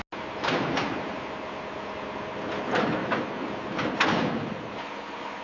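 Steady machinery hum in a loading yard with several short sliding, knocking strokes of cargo handling, the strongest about three and four seconds in.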